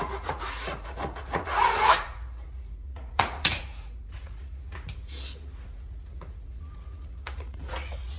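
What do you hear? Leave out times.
Wallpaper smoothing tools rubbed in short strokes over grasscloth wallpaper to press it onto the wall.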